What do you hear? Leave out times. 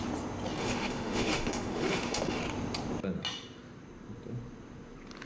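Kitchen handling noises: scattered clicks and taps of fingers and a spoon against a stainless steel bowl and crisp fried puri shells as fuchka are filled.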